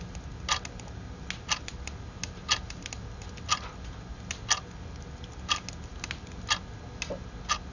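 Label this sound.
clock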